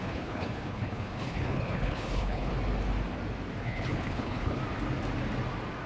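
A few faint clinks and clicks as a wooden spoon scrapes blueberries out of a small glass bowl onto bowls of oatmeal, over a steady low hiss.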